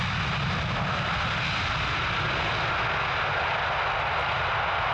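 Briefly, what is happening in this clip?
Jet airliner's engines: a high whine that glides down in pitch as the aircraft passes.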